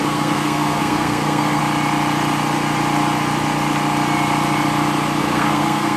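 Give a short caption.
Water pump motor running with a steady hum, pumping water up into the rooftop plastic drums that are nearly full.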